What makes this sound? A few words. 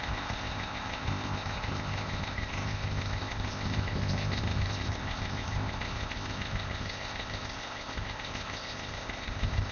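road vehicle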